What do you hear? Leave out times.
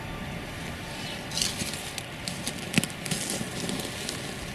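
Footsteps crunching and rustling through dry grass and brush, a scatter of crackles and snaps.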